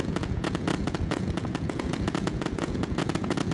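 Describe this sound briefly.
Fireworks display.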